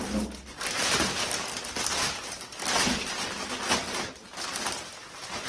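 Clear plastic wrapping rustling and crinkling as it is pulled off a radiator. The noise comes and goes in several swells.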